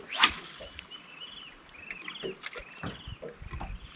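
A bird calling: a run of short whistled notes, each rising and falling in pitch. A sharp click about half a second in is the loudest sound, with a few lighter knocks later.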